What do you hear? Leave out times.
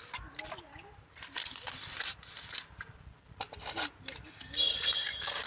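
A large knife blade cutting and scraping into wet soil and grass roots, in three bouts of quick short strokes with brief pauses between.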